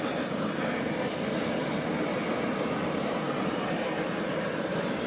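Gas blowtorch burning steadily with a loud, even roar as its flame singes the hair off a goat carcass.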